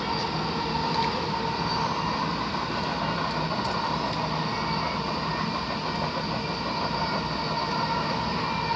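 Steady rumble and drone of a train running, with a few held tones over the noise, cutting off suddenly at the end.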